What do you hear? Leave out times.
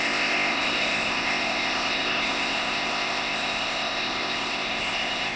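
Electric hand mixer running steadily with a motor whine as its beater stirs thick paint in a small cup.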